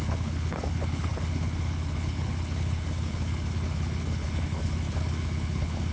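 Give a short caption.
Motorcycle engine running under way, heard from on the bike with steady wind rush.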